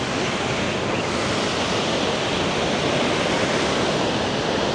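Water spilling over a canal lock gate: a steady rushing noise that grows a little louder about a second in.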